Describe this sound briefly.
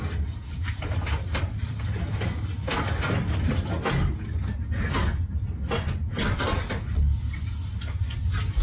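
Dishes being washed by hand at a sink: scattered clinks and knocks of dishware.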